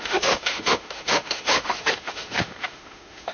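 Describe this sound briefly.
A large broad-bladed knife slicing a peeled bamboo shoot into thin shavings.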